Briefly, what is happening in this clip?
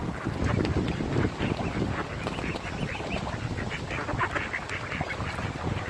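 Waterfowl calling: mallard ducks quacking and mute swans calling, with a few brief sharper calls, over a steady low background noise.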